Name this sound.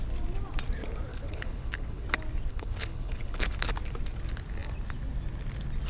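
fish splashing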